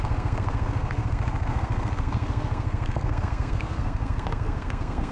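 Motorcycle engine running at low revs, a rapid, even low putter that eases off slightly toward the end. A single sharp click comes about three and a half seconds in.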